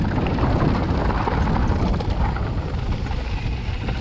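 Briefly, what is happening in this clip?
Wind buffeting the microphone over a steady low rumble and rattle from a mountain bike riding down a dirt trail.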